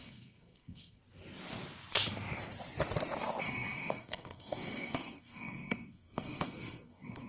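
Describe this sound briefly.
Handling a plastic-wrapped trading card box and a folding knife.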